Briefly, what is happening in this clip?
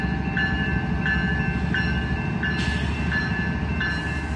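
Several diesel locomotives of a freight train rumbling steadily past at close range.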